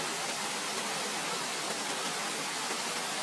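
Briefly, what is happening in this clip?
Waterfall: a steady, unbroken rush of falling water, even hiss across the whole range with little deep rumble.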